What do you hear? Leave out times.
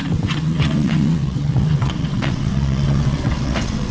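Light, irregular clicks and taps of hand tools and metal parts on the scooter's engine hanger, over a low, steady engine hum.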